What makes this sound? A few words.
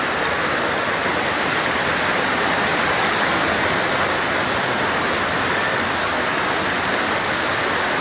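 rain and floodwater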